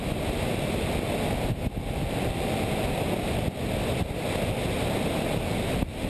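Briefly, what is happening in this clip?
FPV radio-controlled airplane in flight, heard from its onboard camera: loud, steady wind rush over the microphone mixed with the drone of its motor and propeller, a faint tone drifting slightly in pitch.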